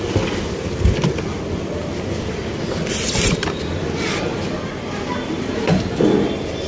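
Shop ambience with faint background voices, broken by a few short knocks and brief rustles from handling.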